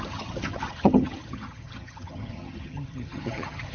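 Shallow floodwater sloshing and lapping, with one louder splash about a second in.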